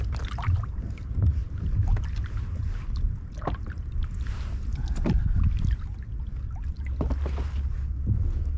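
Kayak paddle dipping and pulling through calm water beside a plastic kayak, with small splashes, drips and a few sharp knocks at irregular moments.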